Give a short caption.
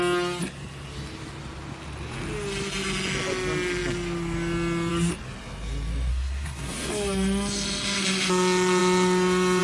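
Small handheld electric rotary tool running with a steady high whine as its bit drills into a chip in a car windshield.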